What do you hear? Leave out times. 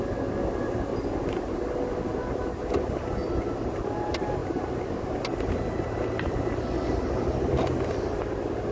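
Steady road and engine noise of a moving car heard from inside the cabin, with a few faint clicks now and then.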